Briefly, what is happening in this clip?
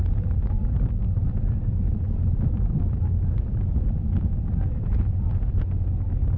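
Water taxi under way at speed: a steady deep rumble of engines and rushing wake, with wind buffeting the microphone.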